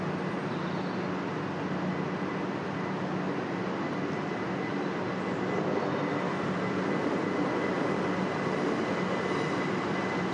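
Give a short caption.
Class 387 Electrostar electric multiple unit departing.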